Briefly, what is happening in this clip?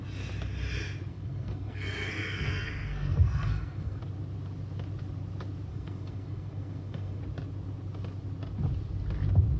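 Car interior on a rainy drive: steady low rumble of the road and engine, with scattered small taps of raindrops.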